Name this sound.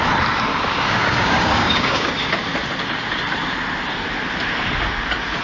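road traffic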